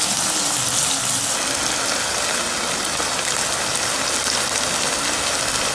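Tomatoes, onions and green chillies frying in hot oil in a pan, a steady sizzle with fine crackles as the tomatoes soften.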